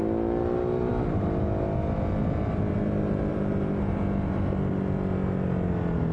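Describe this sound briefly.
Ducati Hyper 939's L-twin engine under way, picked up from the rider's trouser pocket over a steady wind rush.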